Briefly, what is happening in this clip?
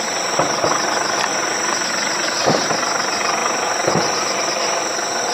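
Distant aerial fireworks shells bursting.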